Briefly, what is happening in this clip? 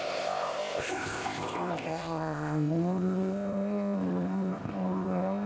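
Turbocharged four-cylinder rally car engines at racing revs on a stage.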